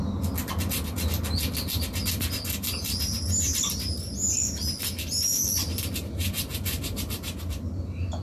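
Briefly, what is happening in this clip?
Eurasian red squirrel gnawing an apricot pit with its incisors: fast rasping scrapes in two long runs.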